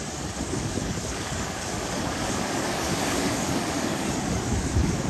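Surf washing and breaking over rocky shore, a steady rushing that swells a little louder in the second half, with wind rumbling on the microphone.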